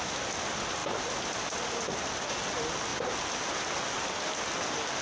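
Heavy stormy rain pouring steadily onto a flooded road and puddles, with a few louder single drop splashes, the loudest about two and a half seconds in.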